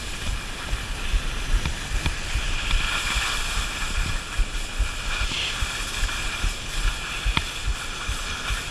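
Skis hissing and scraping over soft spring snow during a steady downhill glide, with wind gusting on the microphone. A single sharp click about three-quarters of the way through.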